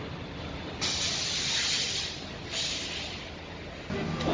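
Air brakes of a city transit bus hissing: a loud burst of released air about a second in that lasts just over a second, then a shorter second hiss, over a steady low rumble of idling buses.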